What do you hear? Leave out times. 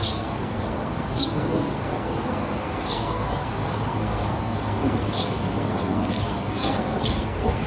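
Small garden birds chirping.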